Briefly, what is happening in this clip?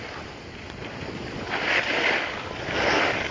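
Skis hissing over packed snow, with wind on the microphone.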